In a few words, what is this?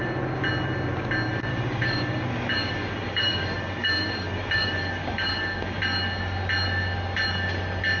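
locomotive bell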